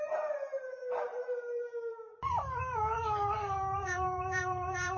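Two dogs howling one after the other. First a husky gives one long howl that slowly falls in pitch. About two and a half seconds in, it cuts to a Yorkshire terrier's wavering howl.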